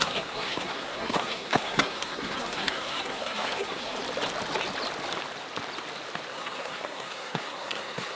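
Water running in a narrow stream channel, with irregular footsteps on a gravel path over it.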